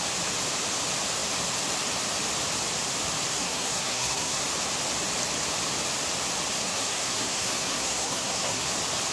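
Steady rush of water from a small waterfall and stream, cutting off suddenly near the end.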